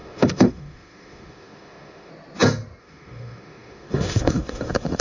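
Hard clicks from parts of a Carvewright CNC carving machine being handled: a quick pair of clicks, then a single louder click. About four seconds in, a rapid clattering rattle starts.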